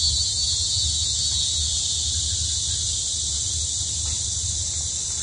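Steady high-pitched drone of rainforest insects, with one higher strand fading away over the first couple of seconds, over a faint low rumble.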